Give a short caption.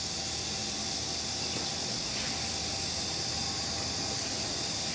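Outdoor traffic ambience: a steady low hum and hiss.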